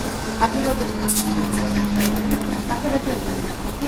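Indistinct voices of people in the room over a steady low hum, which fades out near the end.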